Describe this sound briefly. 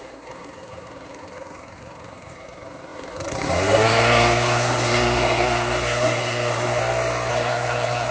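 Leaf blower running at high speed, dipping briefly several times as it is throttled back.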